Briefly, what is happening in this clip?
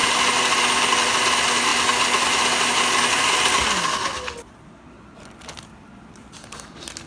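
NutriBullet personal blender motor pureeing parsley, rosemary, garlic and olive oil into a green marinade.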